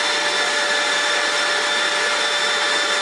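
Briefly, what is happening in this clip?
Parkside angle grinder running at steady speed with a wire wheel brush, scouring rust off a cast electric-motor end bell: a loud, steady whine over rough hiss.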